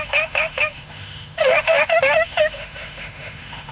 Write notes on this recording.
Frogs chirping, Insects sounds, Zoom H2n MS+ XY